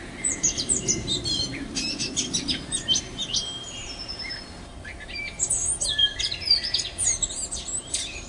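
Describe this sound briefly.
Birds chirping and calling over a low, steady background rumble.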